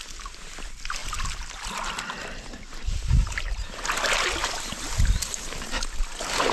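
A tench thrashing at the surface and water sloshing as it is drawn into a landing net, then water splashing and streaming off the net as it is lifted out, with two dull low thumps along the way.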